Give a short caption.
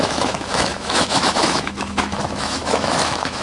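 Fabric rustling and packaging crinkling as a hand rummages in a backpack's front pouch and pulls out a packaged first aid kit, with many small irregular crackles throughout.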